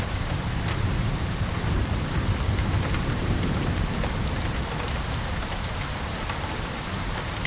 Moabit, Berlin, Germany - Moabit gets struck by lightning
Beside the lightning that struck this quartiers backyard while a thunderstorm passes Berlin, you hear the permanent rumbling sound of thunder from far away and rain noises with increasing volume
1 July 2012